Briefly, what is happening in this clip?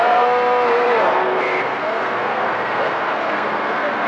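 CB radio receiver on channel 28 picking up a long-distance skip transmission. A weak, garbled voice sits buried in heavy static.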